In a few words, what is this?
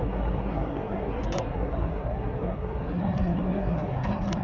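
camera shutter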